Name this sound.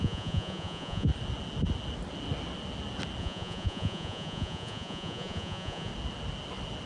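cricket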